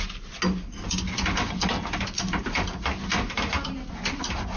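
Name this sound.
pipe cutter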